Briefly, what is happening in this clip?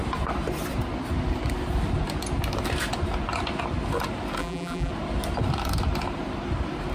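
Hand socket ratchet clicking in short runs as it turns the mounting bolts of a cast-iron bench vise, with occasional sharper knocks of metal and wood being handled.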